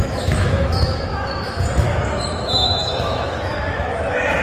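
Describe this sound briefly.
Basketball game in a large echoing gym: a ball bouncing on the hardwood court and short high sneaker squeaks, under steady background chatter of players' and spectators' voices.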